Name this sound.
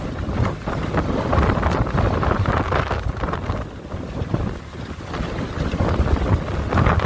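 wind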